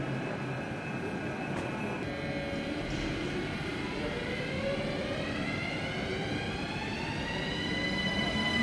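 ÖBB Cityjet electric multiple unit pulling away from the platform: a steady electrical hum, then from about halfway a rising whine of several tones from the traction motors as the train accelerates, levelling off near the end.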